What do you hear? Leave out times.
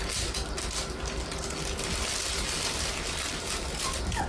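Young puppies playing with plush and fleece rope toys on a wooden floor: scattered light thumps, paw patter and toy rustling.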